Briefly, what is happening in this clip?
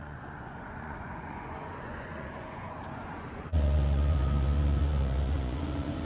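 Road traffic passing in wind. After a sudden jump in level, a city transit bus is heard pulling away as from inside.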